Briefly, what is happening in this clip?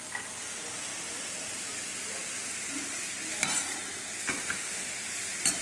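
Green beans and grated coconut sizzling in oil in a stainless steel frying pan, a steady hiss, with fresh curry leaves just added.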